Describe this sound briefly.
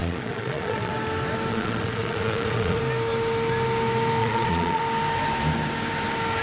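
A car engine idling steadily close by, amid background voices.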